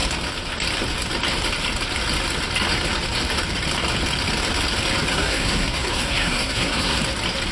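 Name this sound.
hail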